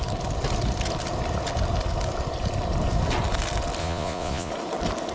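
Wind buffeting the microphone over a steady hiss and crackle of eggs frying in a cast-iron skillet on a camp stove. The hiss cuts off abruptly near the end.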